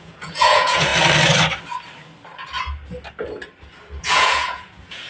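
Electric drill boring a hole through a thin metal strap, in two short runs of about a second each, with light metal clinks between them.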